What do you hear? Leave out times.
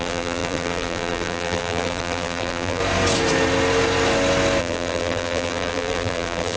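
Concrete pump running steadily under load while it pumps concrete through the boom hose.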